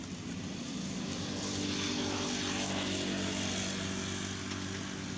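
Distant engine drone passing by, with the rising and fading sound of a propeller aircraft overhead. It grows louder to a peak one and a half to two and a half seconds in and then slowly dies away.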